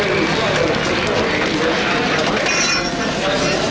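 Indistinct voices of people talking nearby over a steady background hubbub; no words stand out.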